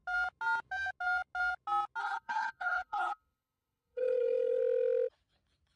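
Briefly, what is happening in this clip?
Telephone keypad tones: about eleven quick two-note beeps as a number is dialed.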